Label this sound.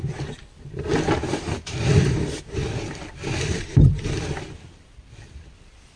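chalk crushing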